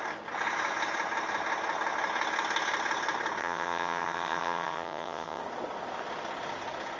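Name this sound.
truck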